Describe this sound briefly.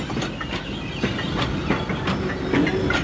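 Narrow-gauge steam tank locomotive shunting goods wagons.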